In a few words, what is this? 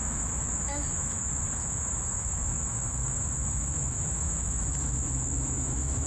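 insects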